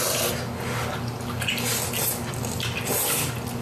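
Instant ramen noodles being slurped from a bowl: several short, wet, hissy slurps.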